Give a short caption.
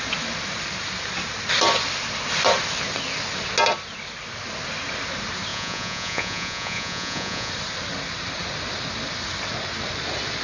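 Diced pork frying in a large steel wok, sizzling.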